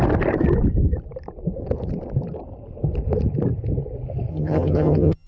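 Muffled, loud gurgling and sloshing of sea water against the camera microphone, with the high end dulled. Near the end it cuts off suddenly into a short burst of TV-static hiss.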